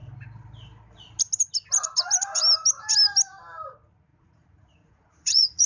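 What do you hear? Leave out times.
Kolibri wulung sunbird calling.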